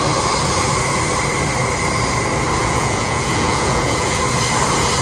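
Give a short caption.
MTR M-Train electric multiple unit running at speed through a tunnel, heard from inside the car: a steady loud rumble of wheels and running gear on the rails, with a thin high whine held over it.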